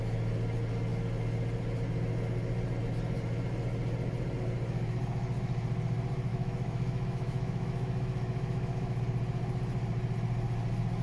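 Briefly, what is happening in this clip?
Zetor Proxima GP 110 tractor's diesel engine running steadily under load while pulling a trailer loaded with logs up a climb, heard from inside the cab as an even, unchanging low hum.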